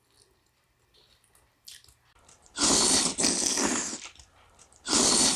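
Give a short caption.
Close-miked chewing of garlic-butter lobster tail meat.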